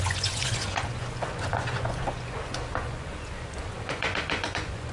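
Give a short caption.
Instant jelly pieces and their syrup tipped from a plastic pouch into a plastic strainer over a jug, the liquid trickling and dripping through. Scattered small clicks.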